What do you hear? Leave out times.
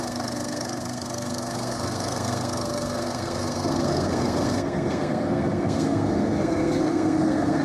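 Heritage electric trams running on street rails: a steady motor and gear whine over a rattling rumble, with wheel squeal.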